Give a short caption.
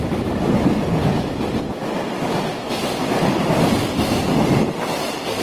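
Freight train's container wagons passing at speed, their wheels clattering over rail joints in a steady run of clicks over a continuous rolling rumble.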